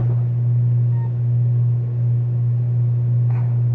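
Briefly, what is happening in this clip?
A steady low hum.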